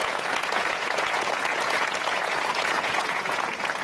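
Tennis spectators applauding a point, dense clapping from a large crowd that starts to fade near the end.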